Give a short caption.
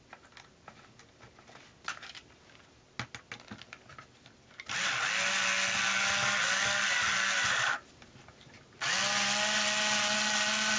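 Scattered light clicks and knocks of parts being handled inside a speaker cabinet.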